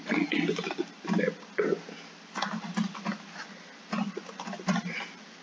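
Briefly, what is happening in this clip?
Computer keyboard being typed on: irregular, light key clicks coming in small clusters as a word is typed out.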